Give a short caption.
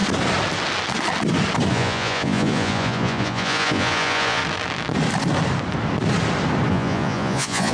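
Aerial firework shells launching and bursting in quick succession: a dense, almost unbroken run of booms and crackle.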